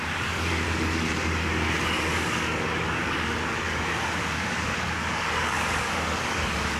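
Steady background noise: a low motor-like hum with a hiss over it, unbroken throughout.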